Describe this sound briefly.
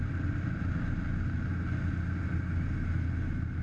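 Vehicle engine running steadily at cruising speed, heard from a camera mounted on the outside of the body, with road and wind noise.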